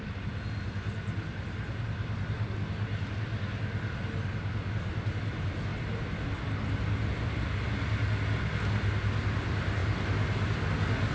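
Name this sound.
diesel locomotive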